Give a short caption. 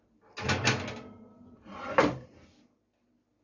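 A heavy metal skillet being set and slid onto an oven's wire rack, with the oven door and racks handled: a series of short metallic clanks and scrapes.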